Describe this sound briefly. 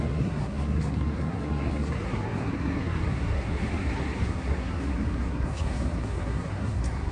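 Outdoor road traffic noise: a steady low rumble.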